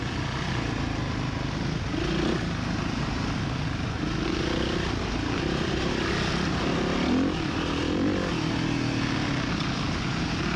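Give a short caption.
Motocross motorcycles running and revving, engine pitch rising and falling again and again, with more than one engine heard at once.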